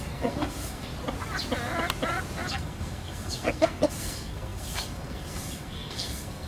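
Chickens clucking: short clucks scattered throughout, with two louder ones about three and a half seconds in.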